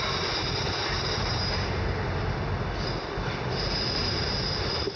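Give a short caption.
Mobile crane working.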